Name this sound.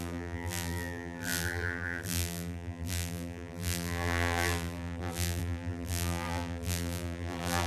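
footsteps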